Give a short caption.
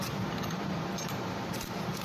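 Light metallic clicks and clinks as the steel mold and clamp parts of a desktop injection molding machine are handled and shifted into position.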